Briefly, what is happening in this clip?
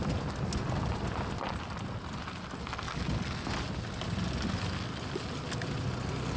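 Small car driving along a dirt road: its engine and the rumble of tyres on loose dirt, with scattered clicks of grit and gravel. Wind noise hits the microphone held outside the car.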